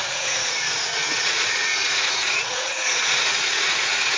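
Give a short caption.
An electric power tool runs steadily against the motorcycle's steel frame.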